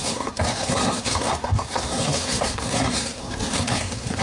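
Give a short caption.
Plastic shrink-wrap on a cardboard advent calendar box being handled: separate taps and scratches on the wrapped box.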